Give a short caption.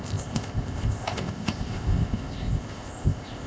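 Irregular sharp plastic clicks and knocks as a black plastic engine-bay cover is handled and pressed onto its clips, over a steady low hum.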